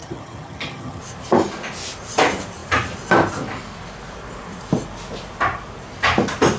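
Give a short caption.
About ten sharp, irregular knocks and clunks of hard kitchen objects being handled.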